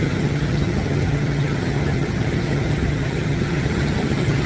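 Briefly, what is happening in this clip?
Steady rumbling wind noise on the microphone.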